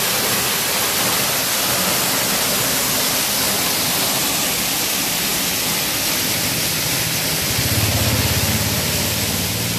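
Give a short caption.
Steady rushing of a waterfall pouring down a rock face.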